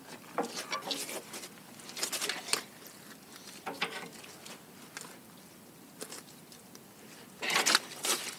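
Scattered light knocks and rustles of someone moving about and handling tools, with a louder cluster near the end.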